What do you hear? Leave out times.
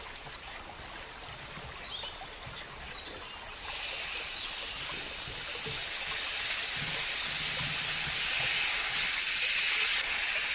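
Minced garlic sizzling in oil in a frying pan, a steady hiss with the odd light click of a spatula.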